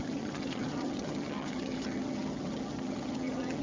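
Whirlpool tub's jet pump running with a steady low hum, the water churning and bubbling through the jets.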